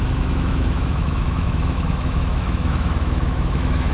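Motorcycle engine running slowly at near-idle, a steady low drone heard through the bike-mounted camera.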